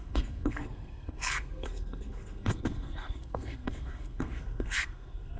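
Chalk writing on a chalkboard: sharp taps of the chalk striking the board at irregular intervals, with a few short scratching strokes.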